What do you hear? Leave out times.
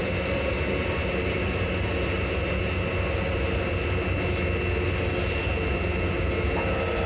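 Interior running noise of a ScotRail Class 334 electric multiple unit.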